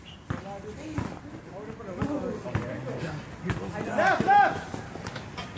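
A basketball bouncing on an outdoor hard court, heard as scattered single thuds, mixed with players' voices calling out across the court. A shout about three and a half seconds in is the loudest sound.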